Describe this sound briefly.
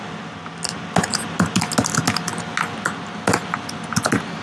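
Typing on a computer keyboard: irregular keystroke clicks.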